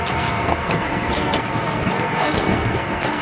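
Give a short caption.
Small magnetic balls clicking as they snap together and are set down on a table: about nine sharp clicks at uneven intervals, over a faint steady hiss.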